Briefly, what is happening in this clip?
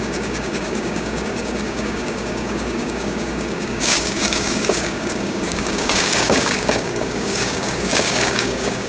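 Steady kitchen hum.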